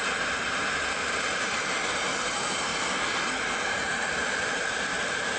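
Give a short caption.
Steady blowing hiss of a fan.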